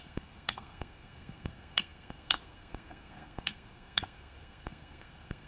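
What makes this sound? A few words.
keypad buttons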